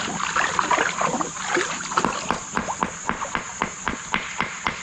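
A rock being struck repeatedly against another rock, about eleven sharp clicks at roughly four a second, starting about two seconds in: someone hammering at a creek stone to crack it open.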